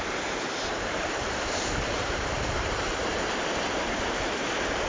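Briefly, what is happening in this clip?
The high, fast Pecos River rushing past as a steady wash of water.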